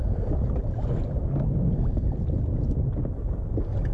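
Steady low rumble of wind on the microphone out on open water, with a few faint clicks.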